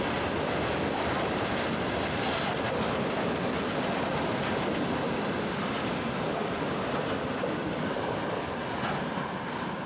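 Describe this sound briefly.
Freight train of rail tank cars rolling past.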